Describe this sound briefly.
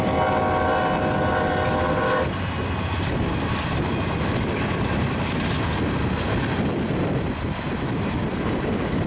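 Multi-note horn of the lead CSX GE AC4400CW locomotive sounding for the grade crossing.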